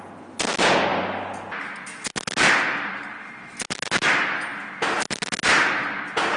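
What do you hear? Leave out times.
Gunfire from a rifle and a submachine gun in an indoor shooting range.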